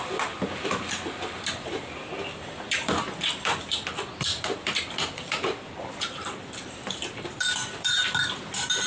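Metal spoon clicking and scraping against a plastic food container and a ceramic bowl while eating, with small clicks throughout. A run of louder, ringing clinks comes near the end.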